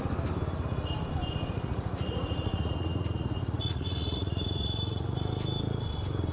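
Motorcycle engine running steadily while riding through city traffic, with a thin, steady high tone joining from about halfway through.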